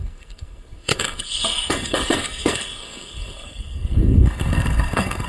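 Paintball fire: one sharp crack about a second in, then a quick string of snaps as paintballs are fired and strike the wooden-board bunker.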